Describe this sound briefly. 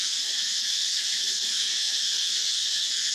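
Steady high-pitched drone of an outdoor insect chorus, holding at one level without a break.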